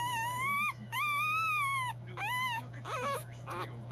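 A two-day-old puppy crying in high, long whines that rise and arch over, each held about a second, followed near the end by a run of shorter squeaks.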